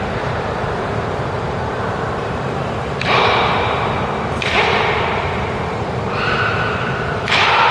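Three sharp, held shouts (kiai) from iaido practitioners striking in a paired wooden-sword kata, each about a second long. The last and loudest comes near the end, over a steady hall hum.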